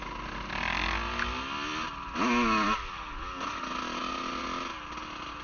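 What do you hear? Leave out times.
Off-road vehicle engine running and revving up and down under way, its pitch rising and falling repeatedly, over a heavy low rumble.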